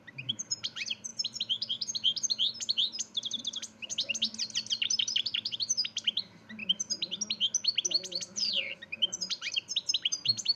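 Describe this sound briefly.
European goldfinch singing.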